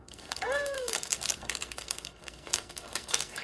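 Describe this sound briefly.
Planner paper sheets and a thin vellum dashboard rustling and crinkling as they are handled and laid onto a stack.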